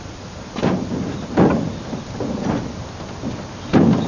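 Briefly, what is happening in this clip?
Wooden-framed greenhouse panel knocking and bumping against the wooden frame as it is lifted and fitted into place.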